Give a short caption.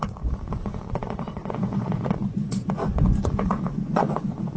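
Small clicks and scrapes of a screwdriver and metal parts as a Honda P50 carburetor is taken apart: screws undone and the float-bowl cover lifted off. Under them runs a steady low hum.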